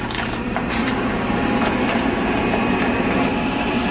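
Printed transfer paper being slid by hand into a Roland GX-24 vinyl cutter and under its pinch rollers, with a few light clicks in the first second over a steady low hum.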